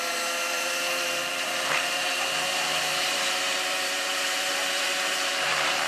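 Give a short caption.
Electric scale model BO-105 helicopter with a rotor about 1.5 m across. Its motor whine and rotor rise slowly in pitch as it spools up.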